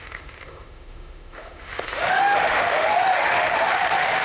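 Studio audience applause that swells up about one and a half seconds in, after a short near-quiet pause, and keeps going.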